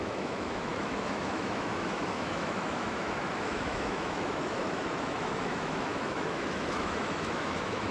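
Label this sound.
river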